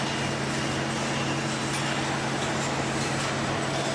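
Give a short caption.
Steady machinery noise on a cathode ray tube production floor: a constant hum with an even hiss over it, and a few faint clicks.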